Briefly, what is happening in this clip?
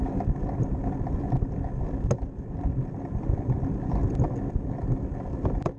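Bicycle ride noise on a rear-facing bike-mounted camera: a steady low rumble of tyres on a concrete path and passing air, with several brief sharp knocks.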